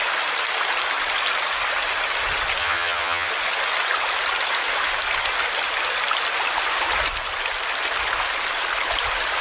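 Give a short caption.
Small waterfall of water pouring off a rock lip and splashing into a shallow pool, a steady, even rush of splashing water.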